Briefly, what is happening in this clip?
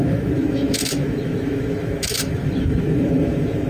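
Outdoor ambience.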